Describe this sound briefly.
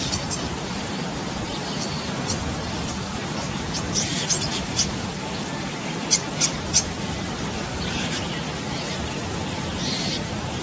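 Small wild birds chirping on and off.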